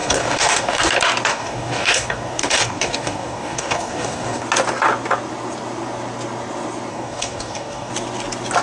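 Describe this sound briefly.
Stiff clear plastic packaging crackling and clicking in the hands in irregular bursts as a starship model is pried out of its tight-fitting insert.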